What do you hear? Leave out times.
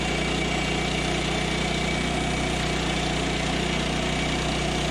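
Woodland Mills HM122 portable bandsaw mill running steadily, its small gas engine driving the band blade as the saw head is pushed through a log.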